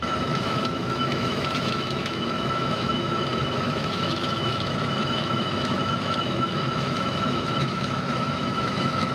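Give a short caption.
Motor-driven millstone grinding rock salt.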